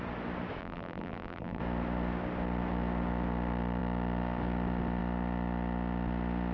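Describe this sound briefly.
Small racing quadcopter's electric motors and propellers running as a steady hum of several even tones.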